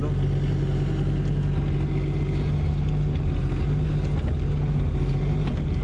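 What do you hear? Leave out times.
Mini excavator heard from inside its cab: the diesel engine running steadily under load with the hydraulics whining as the boom and bucket dig.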